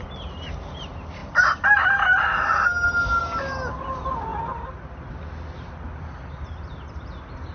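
A rooster crowing once, starting about one and a half seconds in: a loud call of about three seconds that holds a high note, then drops lower and trails off. Faint high chirps sound throughout.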